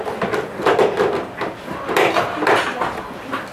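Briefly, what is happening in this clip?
Classroom bustle: irregular knocks, clatter and paper handling at children's desks, with faint bits of voices.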